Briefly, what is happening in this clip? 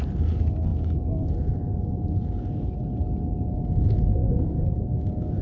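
Steady low wind rumble on the microphone, with water sloshing and slapping against a kayak hull at irregular short intervals.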